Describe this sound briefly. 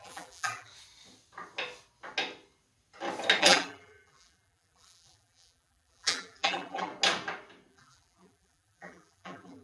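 Irregular metal clanks and rattles as the ATV snowplow's blade linkage and mount are handled to unhook the plow, with a few louder clusters of clatter.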